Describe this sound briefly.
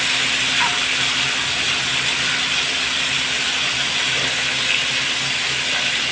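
Slices of pork liver sizzling as they fry in oil in a metal wok, with the scrape and clink of a utensil against the pan as the slices are turned.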